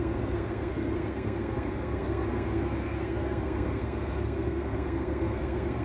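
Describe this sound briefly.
Steady running drone of a double-decker bus in motion, its engine and road rumble heard from inside on the upper deck.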